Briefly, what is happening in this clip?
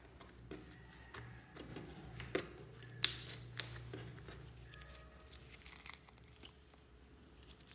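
Clear slime mixed with glitter being kneaded and pressed by hand: sticky crackling and small clicks.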